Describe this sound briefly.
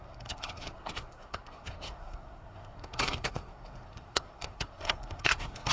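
Scattered small clicks, taps and rattles of hands fitting a plastic 2.5-inch drive holder and cables into a metal rackmount server case.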